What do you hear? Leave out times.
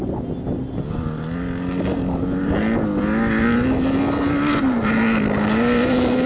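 Honda Blackbird inline-four motorcycle engine in a dune buggy, revved hard and climbing in pitch in steps through the gears.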